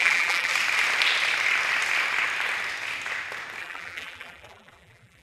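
Audience applause dying away, fading out over about five seconds.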